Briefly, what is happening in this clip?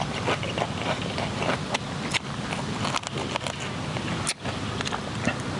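Close-up eating of roasted chicken: chewing and biting, with many short sharp crunches and clicks over a steady hiss.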